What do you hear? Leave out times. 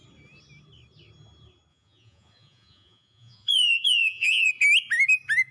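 Oriental magpie-robin (kacer) singing in loud bursts of rapid, repeated falling whistled notes.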